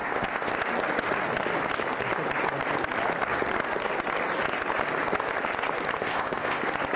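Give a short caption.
Audience applauding, a dense and steady clapping that holds without a break.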